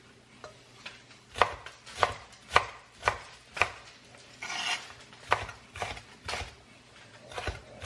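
Chef's knife dicing green bell pepper on a bamboo cutting board: runs of sharp knocks, about two a second, with short pauses between runs and a brief rustle about five seconds in.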